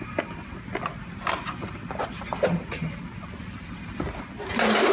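Light scattered clicks and taps of a hand screwdriver and small screws on a metal bed-rail bracket lying on a wooden board, as a screw is driven in. Near the end comes a louder burst of noise lasting about half a second.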